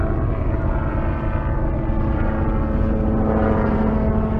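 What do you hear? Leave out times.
A helicopter flying overhead, its steady drone growing gradually louder.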